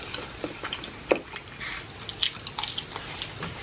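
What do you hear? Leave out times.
A person chewing and biting cheese pizza crust.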